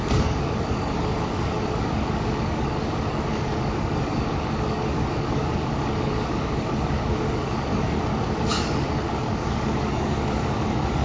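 Fire engine's diesel engine running steadily as the rig creeps out of the firehouse, with a short hiss of air from its air brakes about eight and a half seconds in.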